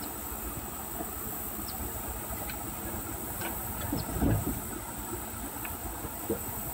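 Steady high-pitched insect chorus with a few faint short chirps, and a low thump about four seconds in.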